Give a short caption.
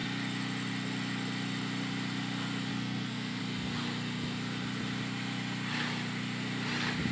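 An engine running steadily at constant speed: a low, even drone.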